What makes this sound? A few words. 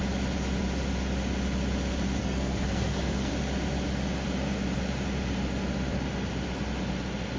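vehicle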